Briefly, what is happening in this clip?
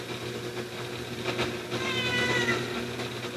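A cat meowing faintly.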